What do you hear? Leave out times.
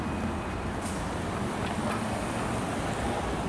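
Steady road traffic at a busy intersection: cars and streetcars passing, a continuous mix of engine and tyre noise.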